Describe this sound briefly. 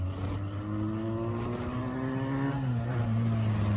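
Benelli TNT 300 motorcycle's parallel-twin engine as the bike rides up toward the listener.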